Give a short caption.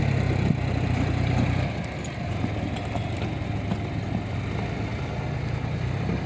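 Diesel engines of a JCB 3DX backhoe loader and a John Deere tractor running steadily.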